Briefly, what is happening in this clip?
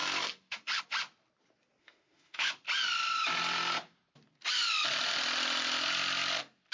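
Cordless drill driving screws into wooden braces on a timber bench frame. About a dozen trigger pulls.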